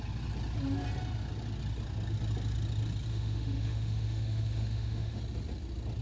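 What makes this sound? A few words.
diesel train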